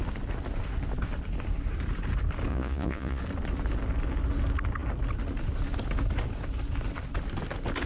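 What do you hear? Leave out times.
A vehicle running over a rough trail.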